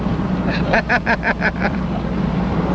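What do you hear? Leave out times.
A man laughing hard in rapid ha-ha-ha pulses, over the steady hum of a car's engine and road noise inside the cabin.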